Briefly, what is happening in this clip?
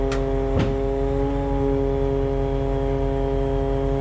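Truck engine and the hydraulic drive of a truck-mounted loader crane running steadily as the crane lowers a cable drum, the pitch wavering slightly now and then as the crane is worked.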